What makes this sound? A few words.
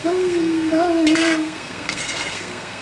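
spatula stirring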